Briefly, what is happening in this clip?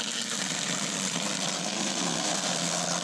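String trimmer running steadily as its line cuts through tall grass and weeds, with a wavering motor hum and scattered light ticks.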